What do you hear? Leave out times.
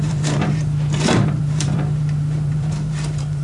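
Metal clicks and clunks from a hard drive and its sliding drive rails being fastened and handled in a computer case.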